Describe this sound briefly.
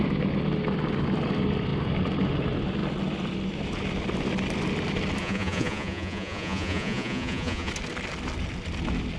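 A 2014 Giant Trance 3 mountain bike ridden down a rocky dirt trail: steady wind noise on the GoPro's microphone, with tyres rolling over dirt and rock and the bike rattling over bumps.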